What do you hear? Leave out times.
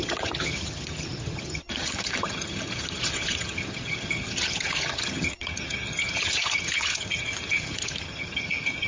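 Water sloshing and splashing in a large metal cooking pot as pieces of raw meat are rubbed and washed by hand, heard in several short edited cuts with scattered drips and splashes.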